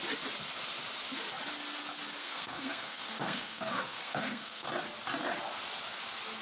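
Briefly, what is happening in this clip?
Shredded celtuce and meat sizzling in a large wok, with a metal spatula stirring and scraping against the wok.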